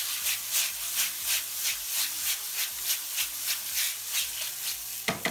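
Potato slices and tomato chunks stir-fried in a wok over high heat: a steady sizzle that pulses about three times a second with the spatula's strokes, and a louder burst near the end.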